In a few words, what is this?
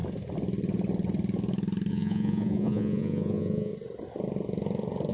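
motorcycle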